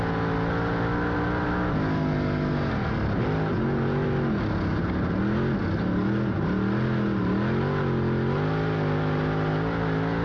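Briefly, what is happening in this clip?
Dirt-track stock car engine heard from inside the cockpit, running hard down the straights and lifting off through the turns. The pitch climbs and holds on each straight.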